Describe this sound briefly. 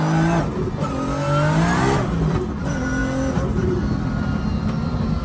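Nissan Silvia S15 drift car heard from inside the cabin while drifting. The engine revs hard, its pitch climbing and dropping again and again with throttle and gear changes, over a steady rush of tyre and road noise with some tyre squeal.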